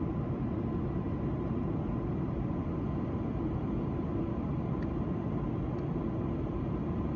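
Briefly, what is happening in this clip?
Steady cabin noise of a Boeing 737-900 airliner in cruise: its CFM56 engines and the airflow make a constant low rushing noise heard from a window seat over the wing, with a thin steady whine running through it.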